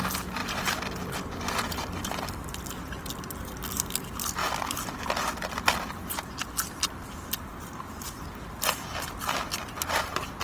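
A person chewing crunchy fried food close to the microphone, with irregular crunches and wet mouth clicks, over a low steady hum.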